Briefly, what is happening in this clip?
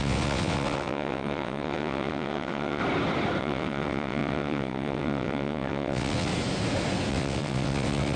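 Ocean surf breaking and washing up a sand beach.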